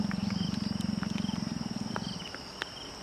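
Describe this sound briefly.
Leopards growling, a courting pair.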